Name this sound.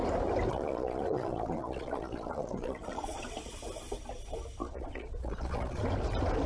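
water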